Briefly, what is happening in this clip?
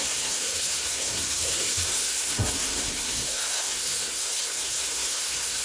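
Chicken breast pieces sizzling in hot oil on an Aroma electric grill pan, a steady hiss, with a few soft knocks as more pieces are laid on the ribbed plate.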